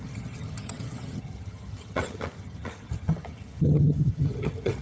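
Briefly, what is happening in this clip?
Handling sounds of a repair.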